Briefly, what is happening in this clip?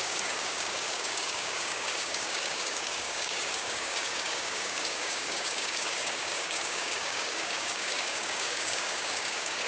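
Heavy downpour: a steady hiss of rain pelting wet asphalt and puddles.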